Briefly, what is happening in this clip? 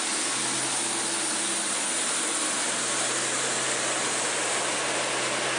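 Steady wash of distant city traffic, an even hiss with a low steady hum underneath.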